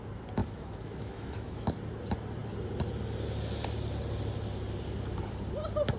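Basketball bouncing on an outdoor concrete court: about half a dozen sharp dribbles at uneven spacing, over a steady low rumble.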